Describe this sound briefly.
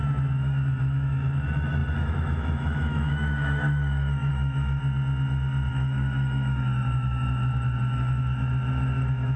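Quadcopter's electric motors and propellers whining, heard from the GoPro mounted on the craft, over a strong low hum.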